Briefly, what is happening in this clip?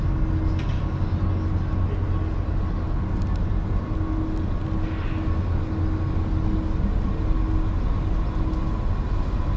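Downtown street ambience.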